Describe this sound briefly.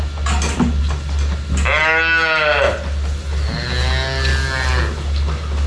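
Young calves bawling.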